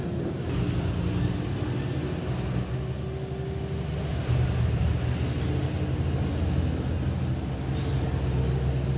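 Cabin noise inside a moving Ashok Leyland BS6 city bus: the engine runs steadily while under way, with road noise.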